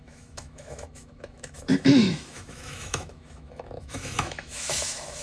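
A scoring stylus scraping along a groove of a paper scoring board as kraft cardstock is scored, with the card being handled and shifted on the board. A brief louder sound comes about one and a half seconds in.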